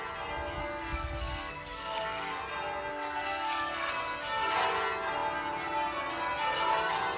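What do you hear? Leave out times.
Wymondham Abbey's ring of tower bells being rung full-circle in changes, a continuous run of overlapping bell strokes at an even pace.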